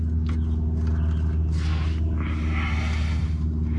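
A steady low hum throughout, with a soft rustling hiss lasting over a second about two seconds in.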